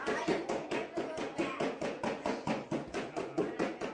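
Rapid, even tapping about seven times a second, with voices over it.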